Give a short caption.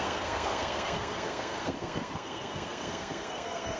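Articulated tram passing close by, its wheels running along the rails with a faint high wheel squeal.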